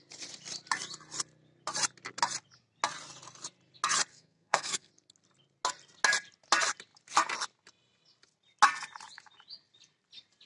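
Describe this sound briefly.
Metal serving spoon clinking and scraping against a stainless steel plate, over and over, as syrupy boondi is spooned onto it and spread.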